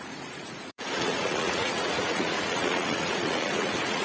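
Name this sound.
stream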